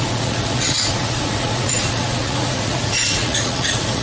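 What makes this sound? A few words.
utensils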